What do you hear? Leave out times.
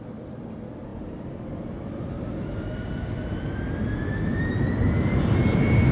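Embraer E190's twin turbofan engines spooling up for take-off.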